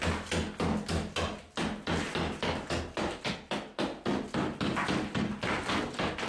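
Claw hammer striking an old lath-and-plaster wall in rapid blows, about four a second, knocking plaster off the wooden lath.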